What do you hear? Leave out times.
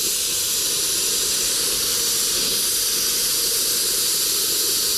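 Paint spray gun's compressed air hissing steadily as paint is sprayed onto car panels.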